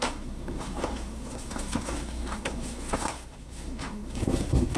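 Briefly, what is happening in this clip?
Fabric bandoliers full of loaded AR magazines being packed into a large metal 40mm projectile ammo can: irregular knocks and clunks as the magazine pouches bump against the can and each other.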